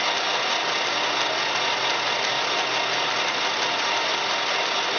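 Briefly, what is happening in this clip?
Metal-turning lathe running steadily with a connecting rod bolted off-centre on its faceplate, the tool taking a facing cut across the side flange of the rod's white-metal big-end bearing. The sound is an even machine hum with several fixed tones that does not change.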